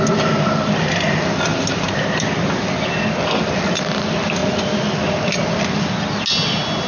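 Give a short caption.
Scattered metallic clicks and clinks of locking C-clamp vise grips on a 2005 Cadillac DeVille's front brake caliper, squeezing the caliper piston back a little at a time.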